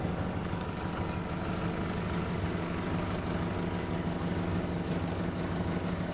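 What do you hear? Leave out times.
Car ferry's engines droning steadily under a loud, even rushing noise on the open deck.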